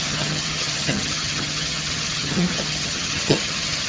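Seasoned beef steaks frying in oil in a nonstick pan, a steady sizzling hiss. A single sharp click about three and a half seconds in.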